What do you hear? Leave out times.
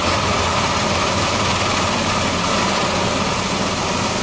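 On-board Premier dryer blowers on an Istobal Flex-5 touchless car wash gantry blowing air over the car, a loud steady rush with a low hum, heard from inside the car.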